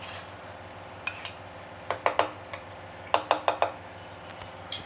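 Spoon clinking and scraping against a metal bowl while stirring a thick lentil batter: a few scattered taps, then quick runs of sharp clinks about one and a half and three seconds in.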